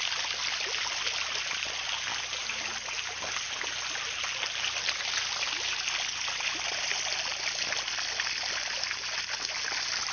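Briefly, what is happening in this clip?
A steady, even rushing hiss with a faint low hum beneath it and no distinct events.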